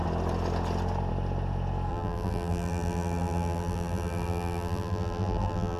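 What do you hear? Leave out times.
Takeuchi TB014 mini excavator's diesel engine running steadily, with a whine that rises and falls in pitch as the boom and bucket work.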